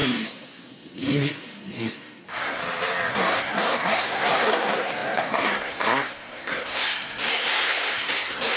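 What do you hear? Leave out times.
Motocross dirt bikes riding hard past on a dirt trail, engines revving up and down again and again as the riders work the throttle and shift.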